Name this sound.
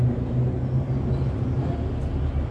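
rumble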